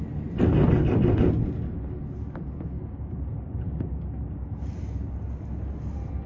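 Steady low rumble inside a descending cable car cabin as it travels along the cable, with a louder rushing noise for about a second starting about half a second in and a few faint clicks.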